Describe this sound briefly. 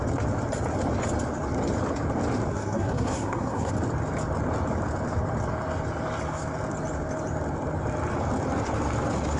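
Car driving slowly over an unpaved dirt road, heard from inside the cabin.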